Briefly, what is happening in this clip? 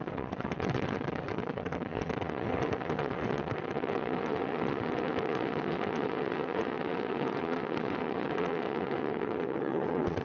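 Aerial fireworks shells bursting in a rapid, overlapping barrage, the bangs merging into a continuous rumble with sharp crackles on top.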